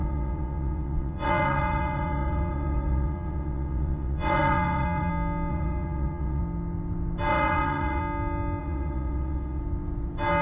mittagsglocken, der christus kirche - stereofeldaufnahmen im september 07 mittags
project: klang raum garten/ sound in public spaces - in & outdoor nearfield recordings